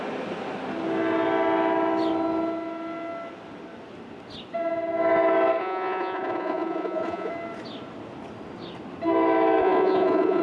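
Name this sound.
train horn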